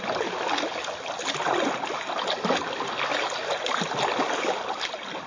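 Water splashing and dripping off a kayak paddle as it is stroked, with small waves lapping at the hull in irregular little splashes.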